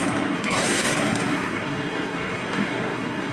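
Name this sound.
sewing machine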